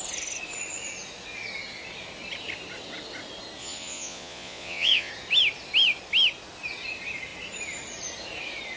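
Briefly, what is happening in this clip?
Several songbirds singing.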